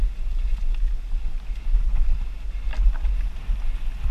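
Low wind rumble buffeting a helmet-mounted camera's microphone while a mountain bike rolls over dirt singletrack, with a few faint rattling clicks from the bike about three seconds in.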